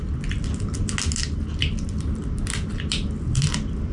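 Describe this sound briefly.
A person eating close to the microphone: crunching, biting and chewing, with many short sharp crackles and clicks at an irregular pace.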